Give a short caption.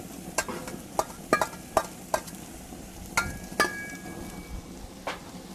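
Ground beef and diced onions sizzling on a hot griddle plate, a steady hiss, with a flat metal spatula scraping and clanking against the plate and a steel bowl as the onions are scraped out.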